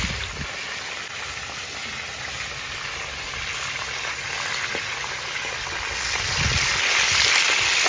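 Whole mojarras deep-frying in hot oil in a large steel disc pan over a wood fire, sizzling steadily and growing louder near the end.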